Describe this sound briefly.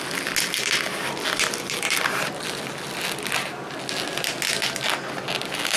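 Pink foam-bead slime (floam) being pressed and squeezed by hand, the tiny polystyrene beads crackling and popping.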